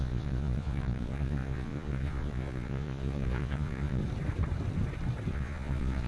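Wind buffeting the phone's microphone on a moving motorcycle, a steady low rumble with the bike's engine and tyre noise underneath.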